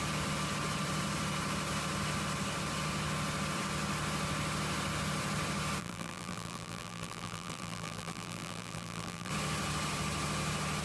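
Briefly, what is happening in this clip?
IH 686 Turbo tractor's diesel engine running steadily under load, driving the IH 82 pull-type combine's machinery and its unloading auger as oats pour into the grain cart. The drone holds steady throughout, with a faint steady whine above it.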